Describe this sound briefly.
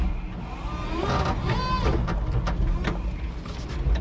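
Electric forklift at work.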